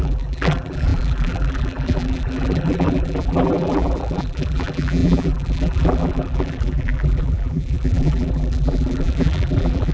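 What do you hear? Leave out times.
Mountain bike ridden fast down a dirt flow trail. Steady wind buffeting the microphone over the rumble of the tyres, with knocks and rattles from the bike over bumps.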